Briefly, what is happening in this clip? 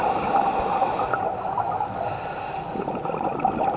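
Underwater scuba dive ambience.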